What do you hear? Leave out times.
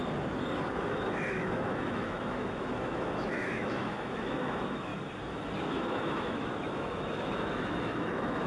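Crows cawing several times, each caw short and separate, over a steady rush of jet engine noise from a Boeing 747 on final approach with its gear down.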